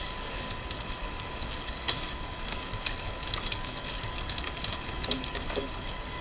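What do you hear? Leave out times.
Typing on a computer keyboard: a quick, irregular run of key clicks, with a faint steady high tone underneath.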